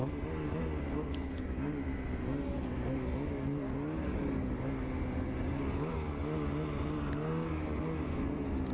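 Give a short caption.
Snowmobile engine idling steadily.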